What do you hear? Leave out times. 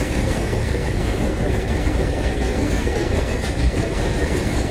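Freight train of container flat wagons rolling along the rails: steady wheel-on-rail running noise.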